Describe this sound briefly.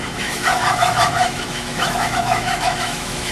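Wire whisk scraping and rattling quickly against a cast iron skillet while milk is poured into hot gravy base, the milk sizzling as it hits the pan.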